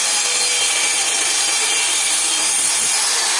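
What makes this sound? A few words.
circular saw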